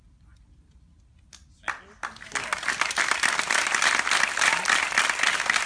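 Audience applauding, starting suddenly about one and a half seconds in and quickly building to loud, dense clapping.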